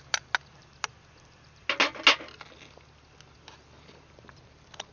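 Utensils knocking against an aluminium cooking pot: a few sharp clicks, a louder clatter about two seconds in, then a couple of faint taps.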